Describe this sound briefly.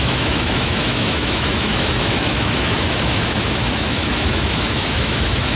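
Strong wind blowing through leafy trees and conifers.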